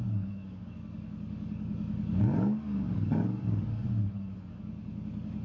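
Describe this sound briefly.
Toyota 4Runner 4.7-litre V8 exhaust through a Magnaflow 11225 muffler, idling steadily.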